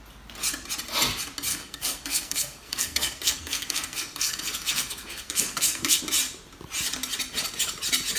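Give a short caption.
Paintbrush scrubbing oil paint onto a panel: quick, scratchy back-and-forth strokes in several bursts, with quieter pauses between.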